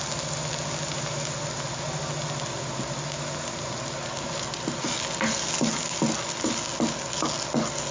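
Chopped garlic sizzling in a little oil in a nonstick wok, a steady hiss. From about five seconds in, a wooden spatula stirs it, tapping and scraping the pan about twice a second.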